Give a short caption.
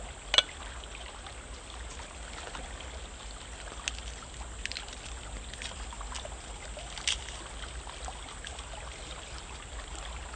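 Steady rushing of a nearby stream, with a handful of short sharp clicks and taps scattered through it.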